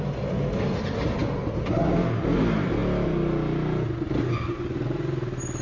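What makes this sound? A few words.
motorcycle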